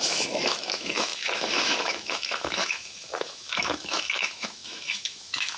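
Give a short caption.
Biting and chewing a Pizza Hut Melt, the crisp folded crust crunching in many short, irregular crackles.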